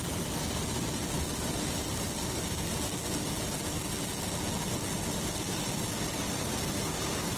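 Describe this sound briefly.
Robotic arc welding of steel parts: welding robot torches burning a continuous arc, heard as a steady, dense hiss that does not let up.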